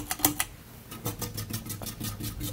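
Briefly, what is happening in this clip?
Emerson 1895 Series ceiling fan running.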